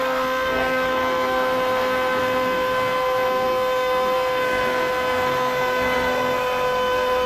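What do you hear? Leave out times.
Bixler v1.1 RC glider's electric motor and propeller running steadily under power in a climb: a loud, steady buzzing whine over rushing air, its pitch sagging very slightly.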